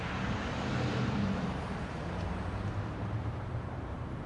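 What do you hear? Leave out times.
Street traffic ambience: a steady low rumble of road traffic.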